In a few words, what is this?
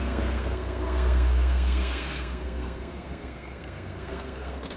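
vehicle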